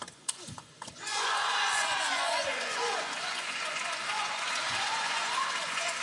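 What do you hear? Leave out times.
A table tennis rally.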